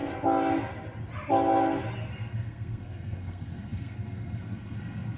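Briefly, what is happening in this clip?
Horn of a Kansas City Southern de México GE ES44AC diesel locomotive, a chord of several notes.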